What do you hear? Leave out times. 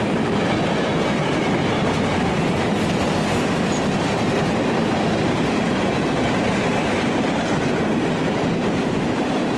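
Covered grain hopper cars of a freight train rolling past, a steady rumble of steel wheels on the rails.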